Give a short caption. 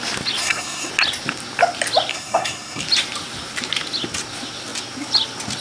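Young Rottweiler puppies, about 3½ weeks old, give small high squeaks and whimpers as they tussle in a pile.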